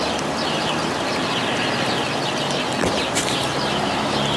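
One sharp click about three seconds in, over a faint background of small high chirps like distant birds.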